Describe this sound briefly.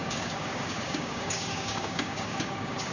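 Automatic handkerchief-tissue folding and packing machinery running: a loud, steady mechanical hum with a few constant tones.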